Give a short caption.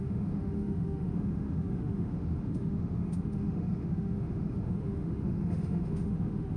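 Steady cabin noise of a Boeing 787-10 airliner in flight: the low rumble of its GEnx turbofans and the airflow, heard from a window seat beside the wing.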